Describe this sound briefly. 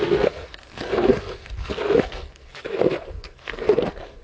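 Lake ice being crunched and scraped with a hand tool.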